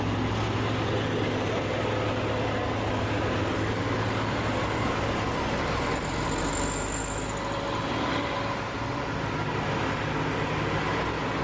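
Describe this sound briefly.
Diesel engines of heavy trucks running steadily as they climb a steep grade in slow traffic, with cars and a motorcycle passing.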